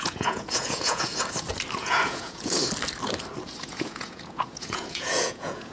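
Gloved hands tearing meat from a chili-sauced sheep's head, a run of irregular rustling and tearing sounds, then a bite into the meat about five and a half seconds in.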